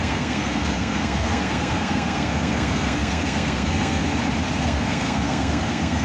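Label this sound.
freight train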